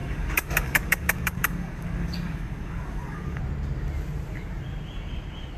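A quick run of about seven sharp clicks, about six a second, lasting about a second, over a low steady background rumble.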